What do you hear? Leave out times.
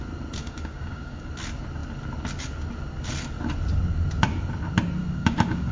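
Ratchet with a 10 mm shallow socket clicking in short strokes as it unscrews a bolt from a plastic underbody cover.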